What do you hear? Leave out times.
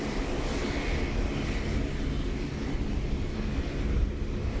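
Four turboprop engines of a Lockheed C-130J Super Hercules running steadily as it rolls along the runway: a continuous propeller drone with a steady hum of several tones over a wide rushing noise.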